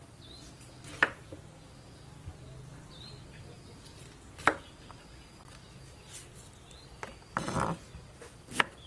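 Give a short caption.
Kitchen knife chopping peeled pineapple on a wooden cutting board. A few scattered knocks come first.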